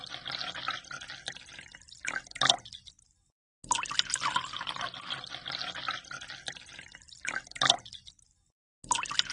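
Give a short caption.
Water pouring into a glass aquarium, splashing and churning into the rising water as the tank fills.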